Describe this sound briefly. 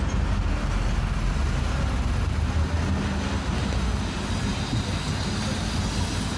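Ride on the upper deck of a Hong Kong double-decker electric tram: the tram's steady running rumble on its rails.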